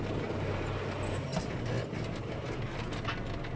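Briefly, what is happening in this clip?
John Deere 6320 tractor's diesel engine running, heard inside the cab.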